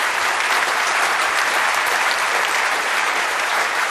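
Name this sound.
applause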